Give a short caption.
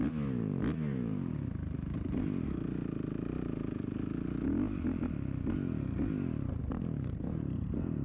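Honda CRF450R and Tornado 420cc dirt-bike engines at full throttle in a side-by-side run. Their pitch repeatedly climbs and drops as they shift through the gears.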